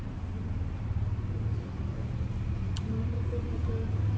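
Steady low rumble of background noise, with one sharp click about three seconds in.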